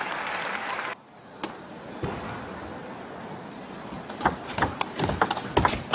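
Audience applause fading, then cut off abruptly about a second in, leaving quiet arena ambience. From about four and a half seconds a table-tennis ball sounds as a run of sharp, irregular clicks off the bats and table during a rally.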